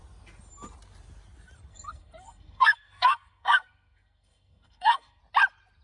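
Young puppies barking: six short, sharp barks in two groups of three, starting about three seconds in, after a few faint whimpers.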